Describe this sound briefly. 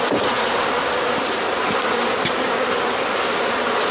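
Honeybees buzzing steadily around an opened hive.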